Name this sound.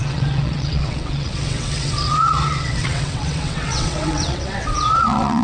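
animal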